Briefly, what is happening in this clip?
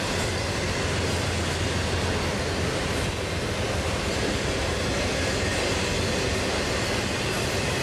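Norfolk Southern intermodal freight train's cars rolling steadily past, the continuous noise of steel wheels on rail.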